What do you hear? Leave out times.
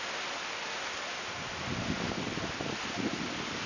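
Heavy rain pouring steadily: a dense, even hiss with no breaks.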